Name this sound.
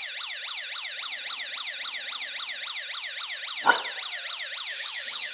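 siren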